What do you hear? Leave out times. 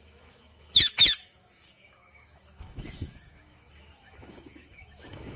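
Wild parakeets giving harsh, shrill screeches in quick runs.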